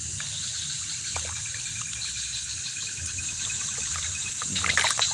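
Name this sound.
fish splashing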